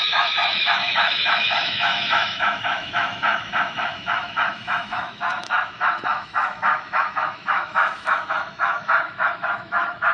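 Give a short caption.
Model train running along the track.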